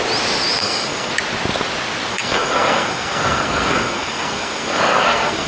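Clothing rustling as hands rummage through a pile of clothes, with two short, sharp clicks about a second apart.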